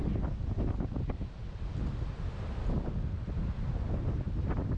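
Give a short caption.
Ocean surf washing onto a sandy beach, with strong wind buffeting the microphone.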